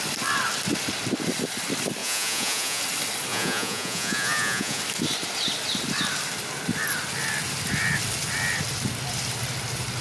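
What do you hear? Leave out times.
Wooden spatula stirring and scraping thick crab fry in a metal pot, making many short scrapes and knocks. Birds chirp in short clusters in the background.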